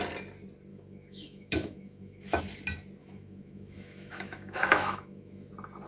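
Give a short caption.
Chickpeas poured into a stainless steel pot.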